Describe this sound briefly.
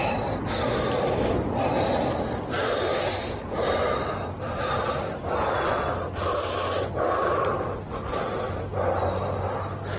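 A man's deliberate breathwork.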